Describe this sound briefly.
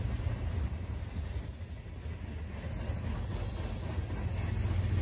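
BNSF freight train rolling past: a steady low rumble of freight cars on the rails, with a few faint high wheel squeals.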